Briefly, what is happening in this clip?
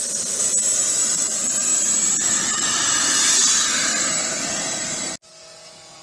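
Radio-controlled model jet's miniature turbine engine running, a steady high whine over rushing exhaust noise. It comes in three cut-together stretches.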